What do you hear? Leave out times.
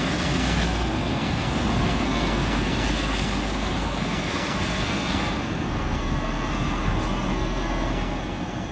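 Heavy diesel locomotive passing close by, its engine running with a steady low rumble under wheel and rail noise.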